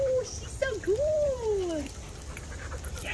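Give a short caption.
A dog whining in two drawn-out whimpers that fall in pitch.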